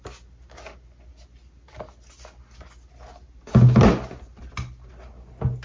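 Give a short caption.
Hands handling an Apple Magic Keyboard for iPad Pro, making irregular light clicks and taps.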